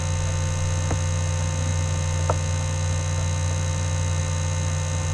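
Steady low electrical mains hum in the recording, with two faint short clicks about a second and two seconds in.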